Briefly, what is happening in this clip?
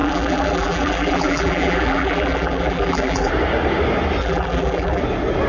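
Pair of DRS Class 68 diesel locomotives hauling a train past with engines running steadily.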